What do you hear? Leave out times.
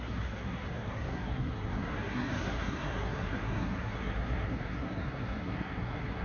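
Town street traffic noise, a steady low rumble.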